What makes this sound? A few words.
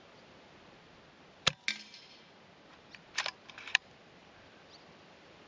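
air rifle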